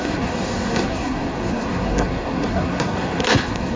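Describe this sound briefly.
Clear plastic packaging crinkling and rustling as it is handled, with several sharp clicks and taps from the cardboard box and contents. A faint steady low hum sits underneath.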